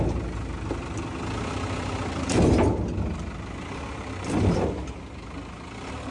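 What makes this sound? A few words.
engine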